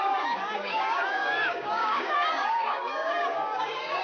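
A crowd of people all talking at once, many voices overlapping in a steady hubbub of chatter.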